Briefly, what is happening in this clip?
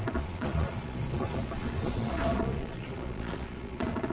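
Room sound of a painting class: scattered light knocks and clicks as paint bottles, jars and brushes are handled on the tables.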